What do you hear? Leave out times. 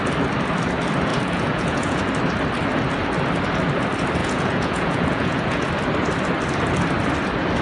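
A steady, even hiss with many faint fine ticks mixed in, unchanging throughout, like rain falling on a roof.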